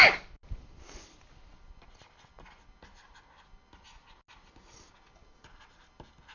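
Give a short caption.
Stylus writing on a tablet screen: faint scratching with scattered light taps as each stroke is drawn.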